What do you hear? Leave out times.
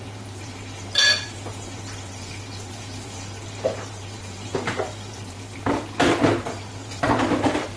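Dishes and cutlery clinking and knocking as they are handled, in scattered separate knocks, some ringing briefly.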